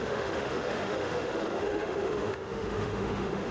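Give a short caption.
City street traffic: a steady rumble of engines and tyres from passing cars, taxis and streetcars.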